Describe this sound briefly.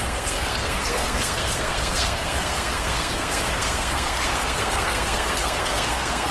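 Steady rainfall: an even, unbroken hiss of falling drops.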